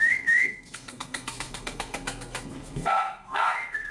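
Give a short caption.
Maltese puppies yapping in short, sharp barks. Between the barks come whistled notes.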